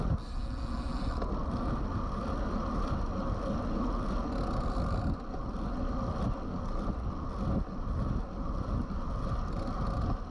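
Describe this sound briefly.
Wind buffeting the microphone of a bike-mounted camera on a road bike riding at about 39 km/h: a loud, steady rumble with a brighter hiss that comes and goes a few times.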